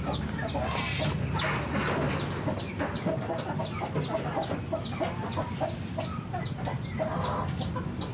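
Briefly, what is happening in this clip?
Chickens clucking on and off.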